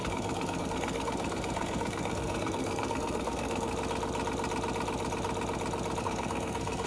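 Twin-cylinder diesel motorbike engine warming up at idle after a cold start, running steadily with rapid, even firing pulses.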